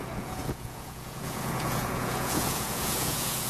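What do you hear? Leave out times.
Motorboat engine running steadily with a low hum, while gusts of wind buffet the microphone.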